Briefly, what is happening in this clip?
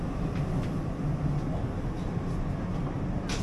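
Steady low rumble of a metro train heard from inside the passenger car.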